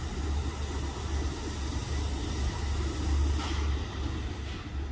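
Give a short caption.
Class 37 diesel locomotive with its English Electric V12 engine running as it hauls an engineering train of tank wagons toward and past, the low rumble growing steadily louder as it nears.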